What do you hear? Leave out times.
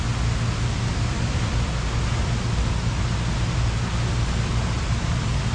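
Steady rushing and splashing of a large fountain's water jets falling into the basin, an even noise with a low rumble underneath.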